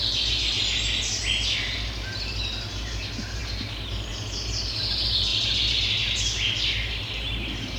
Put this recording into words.
Small island on the Volga river. Massive mosquitos attack. Birds singing contest. Frogs and reptiles moving in the grass. Recorded with Tereza Mic System - Zoom F6